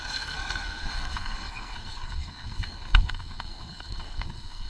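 Motorcycle riding over a rough, broken road: a steady low engine and road rumble with a thin steady whine over it, and a string of sharp knocks and rattles from the bumps, the loudest about three seconds in.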